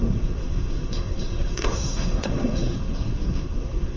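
Pen and paper being handled: a few faint clicks and light taps, the sharpest about two and a half seconds in, over a steady low hum.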